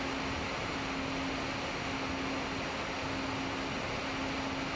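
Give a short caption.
Twin electric motors and propellers of an MFD 1800 twin FPV plane in cruise, heard from the plane itself.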